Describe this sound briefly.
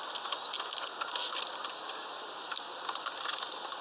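Small songbirds at a peanut feeder: many light scattered taps and clicks from pecking and feet on the perches.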